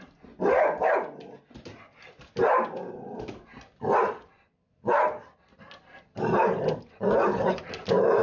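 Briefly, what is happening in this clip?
Standard Schnauzer barking loudly and repeatedly, in quick runs of barks, starting suddenly: alert, territorial barking at the postman outside.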